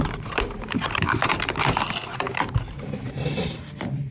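Clear plastic blister packaging crackling and clicking as a small multi-tool is worked out of it. Quick, irregular small clicks, thinning out about three seconds in.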